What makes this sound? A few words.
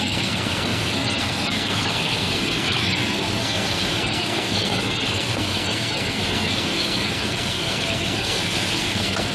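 ambient noise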